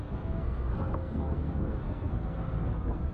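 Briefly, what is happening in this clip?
Wind rushing over the action camera's microphone, with tyres hissing on wet tarmac as a mountain bike descends fast. A few light rattles from the bike come through.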